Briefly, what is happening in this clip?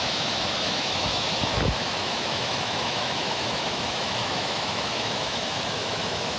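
Waterfall pouring over rock ledges into a shallow pool: a steady, loud rush of falling and churning water.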